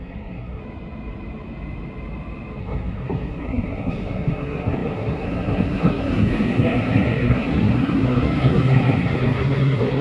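Northern Class 331 electric multiple unit coming in along the platform, growing steadily louder as it nears. A high whine sits over the rumble of the wheels on the rails.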